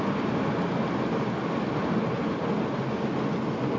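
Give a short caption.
Steady drone of a Subaru Impreza GC8's flat-four engine with road noise, heard inside the cabin while driving.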